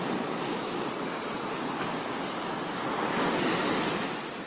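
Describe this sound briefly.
Rough ocean surf at high tide, waves breaking and foam washing up onto the sand in a steady rush.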